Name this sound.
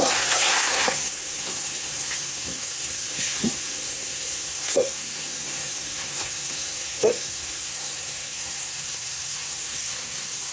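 cooking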